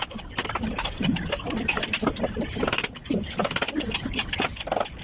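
Light, irregular clicks and taps of hand-tool work on a wooden box frame, with faint voices in the background.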